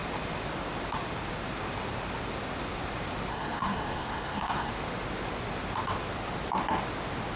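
Computer mouse button clicks, about ten sharp clicks spread through, several in quick pairs like double-clicks, the loudest pair near the end, over a quiet room hush.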